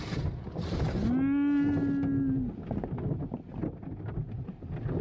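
Automatic car wash heard from inside the car: short bursts of water spray hitting the body and windshield, then scattered knocks and taps. About one and a half seconds in, a steady low tone is held for over a second and is the loudest sound.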